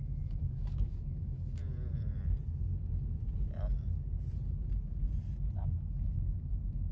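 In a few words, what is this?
car interior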